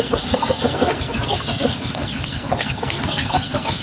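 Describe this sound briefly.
A flock of chickens clucking and calling, many short high calls overlapping without a break.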